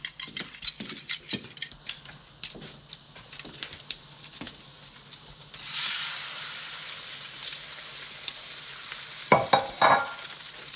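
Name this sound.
frying eggs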